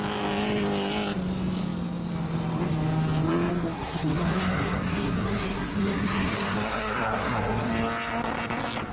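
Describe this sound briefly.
Several autocross cars racing on a dirt track, their engines running hard together, with the engine pitch repeatedly rising and dropping as the cars accelerate and lift through the bends.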